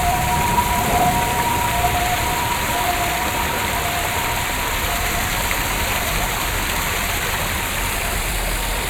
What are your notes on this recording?
Fountain, Binaural recordings, Zoom H4n+ Soundman OKM II